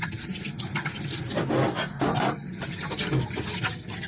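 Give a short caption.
Wet steel Honda CG125 frame parts and brackets clinking and clattering against each other as they are picked up and moved by hand.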